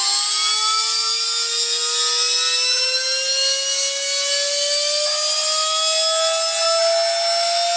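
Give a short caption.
Small vacuum cleaner motor whining as it is run up on rising voltage.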